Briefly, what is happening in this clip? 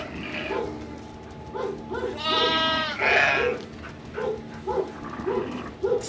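Lambs bleating.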